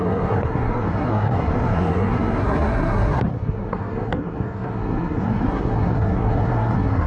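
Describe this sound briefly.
Road traffic noise from passing cars.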